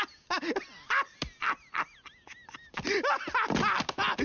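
A voice making short wordless sounds, with a thin wavering high tone in the middle and a run of strained voiced sounds near the end.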